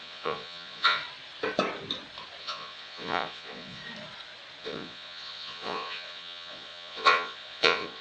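A metal spoon stirring potato and cauliflower pieces in a metal pot, scraping and knocking against the pot about ten times at an irregular pace, over a steady sizzle of the vegetables frying in spiced oil.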